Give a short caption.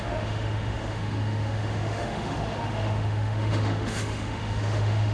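Steady low mechanical hum of an engine or machinery running, over outdoor background noise.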